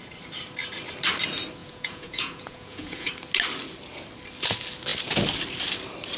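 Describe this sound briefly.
Old chain-link fence wire being worked by hand at a freshly cut edge: irregular metallic clinks and small rattles.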